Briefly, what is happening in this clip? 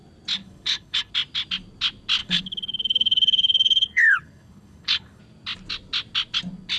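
Common iora (sirtu) singing vigorously. Each phrase is a quick run of sharp repeated notes.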